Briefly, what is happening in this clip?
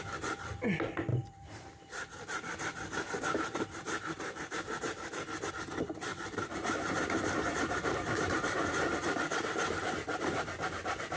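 Coconut being grated by hand on a wooden grater board.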